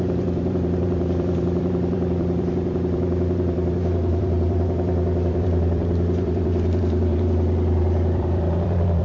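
Exhaust of a Toyota Celsior UCF30's 4.3-litre V8, idling steadily from a cold start. It runs through a straight-through mid-pipe and a Three Cats rear muffler, giving a loud, steady, deep drone.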